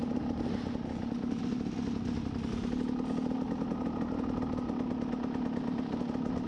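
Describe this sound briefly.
Two-stroke dirt bike engine under way on a rough trail.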